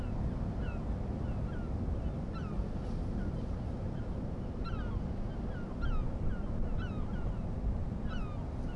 Soundscapes > Nature
Herring Gulls overhead, distant waves below cliffs, strong wind. Recorded with: Tascam DR-05x